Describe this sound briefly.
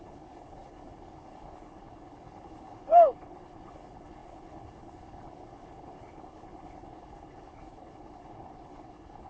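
Small skiff's outboard motor running with the boat under way.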